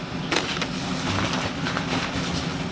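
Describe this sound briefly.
Busy outdoor street-market ambience.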